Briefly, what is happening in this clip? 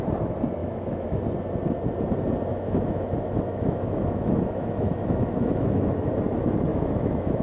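Motorcycle engine running on the move, its note rising as the bike picks up speed, with wind noise on the microphone.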